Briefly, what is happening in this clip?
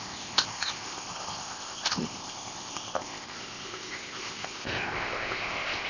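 River water running and lapping against rocks, a steady rushing.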